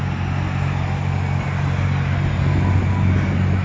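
A car engine running steadily: a deep, even drone with noise layered over it and no change in pitch.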